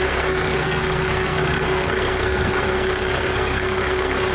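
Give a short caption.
Toyota 1HZ 4.2-litre inline-six diesel idling steadily. This is an engine in sound condition, with little blow-by and even compression.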